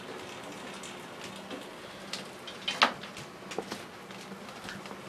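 Scattered small clicks and knocks over a faint steady hum, the loudest a short crackling knock about three seconds in.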